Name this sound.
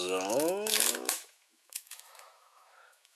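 plastic wrap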